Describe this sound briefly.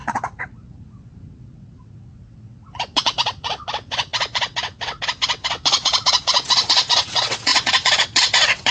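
White-breasted waterhens calling.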